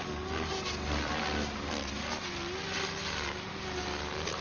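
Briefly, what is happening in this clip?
SAB Goblin 700 RC helicopter flying 3D aerobatics: the main rotor blades chop and whoosh, and a whine rises and falls in pitch as the blades load and unload.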